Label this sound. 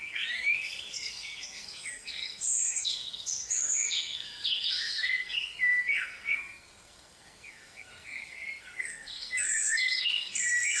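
bird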